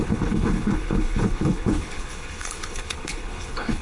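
Ink pen scratching across drawing paper in a quick run of short strokes, about five a second, for the first two seconds, then a few light clicks.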